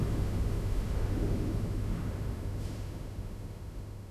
visitors, church bells
the city, the country & me: july 25, 2010